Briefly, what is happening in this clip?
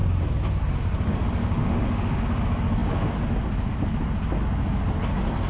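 Small tuk tuk engine running as the three-wheeler drives along, a low steady drone whose note shifts a few times as it changes speed.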